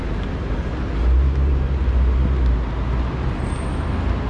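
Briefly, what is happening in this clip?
City street ambience with car traffic passing.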